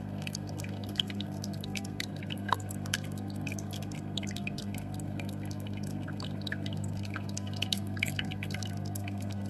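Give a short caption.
Aquarium air bubbler sending up a continuous stream of bubbles that pop and plink at the water surface, over the steady low hum of a vibrating fish tank filter.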